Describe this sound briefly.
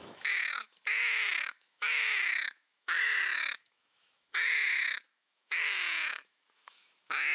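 Duck quacking close by: about ten loud, drawn-out quacks, each falling in pitch.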